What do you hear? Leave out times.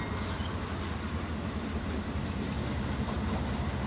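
Canadian Pacific diesel freight locomotives passing close by.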